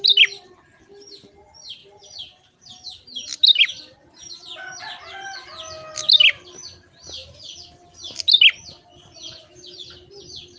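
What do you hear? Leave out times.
A caged prenjak, a small rufous-capped songbird, singing.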